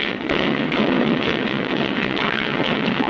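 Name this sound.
running water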